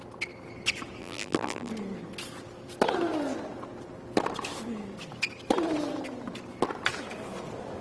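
Tennis rally on a hard court: racket strikes on the ball about every second and a half, six in all, several followed by a player's short grunt falling in pitch.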